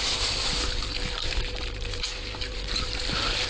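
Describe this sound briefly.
Close-miked eating of spicy braised rabbit heads: wet chewing, lip smacks and sucking at the meat, with many small crackling clicks as the head is pulled apart and gnawed. A faint steady hum runs underneath.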